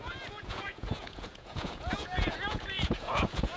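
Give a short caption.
Rugby players shouting on the field.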